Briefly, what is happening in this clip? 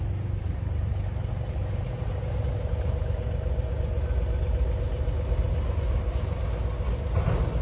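Diesel engine idling steadily.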